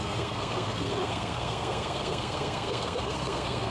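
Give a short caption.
A creek's water running steadily.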